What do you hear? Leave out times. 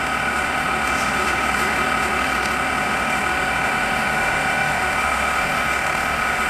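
Small electric water pump running steadily with a constant hum, feeding a portable propane shower heater, with shower water running.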